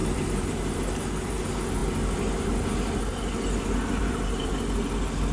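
A vehicle engine idling steadily with an even low hum.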